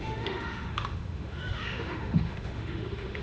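Mouth sounds of a man eating a forkful of taco lasagna close to the microphone, with a few soft clicks. Faint, high, wavering voice-like calls sound in the background.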